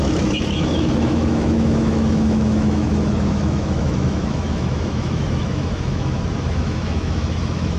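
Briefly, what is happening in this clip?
Heavy diesel engine running steadily.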